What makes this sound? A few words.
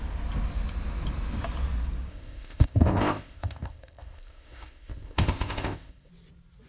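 car engine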